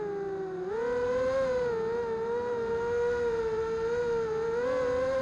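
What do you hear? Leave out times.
Brushless motors and propellers of a 180-size FPV racing quadcopter whining, heard from a camera mounted on the drone itself.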